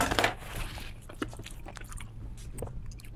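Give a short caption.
Close-miked eating sounds: wet chewing of sauced noodles as a run of sharp mouth clicks with a few longer slurps.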